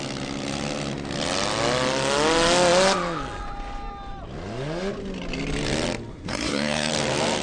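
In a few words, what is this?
car engines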